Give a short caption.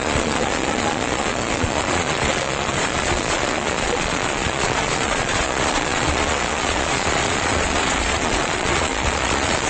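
Heavy rain falling steadily in a downpour, a dense, even hiss of rain on the surfaces around.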